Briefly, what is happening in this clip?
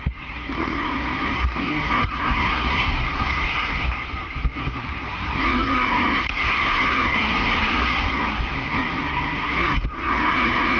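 Motocross bike engine heard onboard at racing speed, its pitch rising and falling again and again as the throttle is opened and closed through corners and gear changes, with wind rumbling on the microphone.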